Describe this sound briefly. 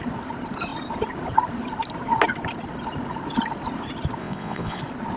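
A serving spoon scooping thick curry gravy and meat out of a frying pan, with sharp knocks and taps of the spoon against the pan.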